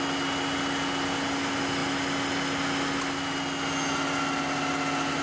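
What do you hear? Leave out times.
Volvo V70 engine idling, heard close at the air-conditioning compressor's pulley, magnetic clutch and drive belt: a steady low hum with higher whining tones that slowly waver in pitch.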